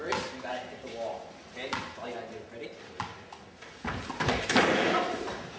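Indistinct voices in a large, echoing hall, with a few sharp knocks and then a loud burst of noise about three and a half seconds in.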